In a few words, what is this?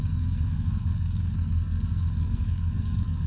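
car engine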